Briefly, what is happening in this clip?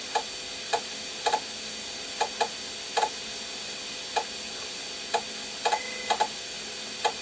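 Ultimaker 2 3D printer's front control knob clicking step by step as it is turned, about twenty short ticks at uneven intervals, some in quick pairs, as the build plate is adjusted during bed levelling. A faint steady hum runs underneath.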